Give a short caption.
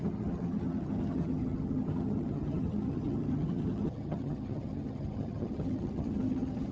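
Narrow-gauge steam railway coach running along the line, heard from its open end platform.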